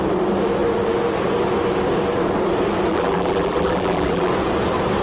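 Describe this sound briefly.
Steady rush of wind on the microphone of a bicycle descending a paved road at speed, mixed with tyre rumble on the asphalt.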